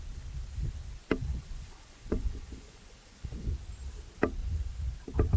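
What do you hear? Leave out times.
Muffled water sound heard through a submerged camera's microphone.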